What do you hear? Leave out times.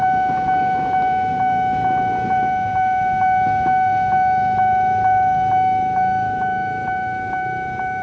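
Railway level-crossing warning bell sounding one steady tone in an even, unbroken pulse.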